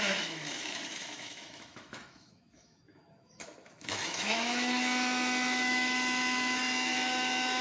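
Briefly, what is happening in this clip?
Electric spice grinder run in two short pulses, grinding dried fenugreek leaves (kasuri methi) lightly.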